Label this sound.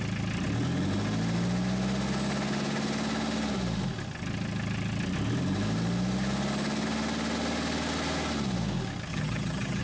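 car engine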